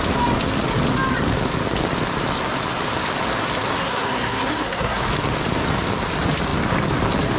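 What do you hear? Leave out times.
Heavy rain pouring down and splashing on wet concrete and surfaces close by, a dense, steady hiss.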